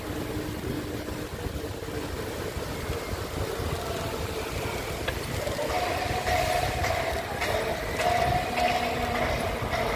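Steady low rumble of traffic and wind noise on a moving microphone. Faint held tones change pitch in steps over it and grow a little louder in the second half.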